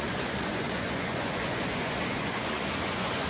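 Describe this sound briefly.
Ocean surf breaking and washing up a sandy beach.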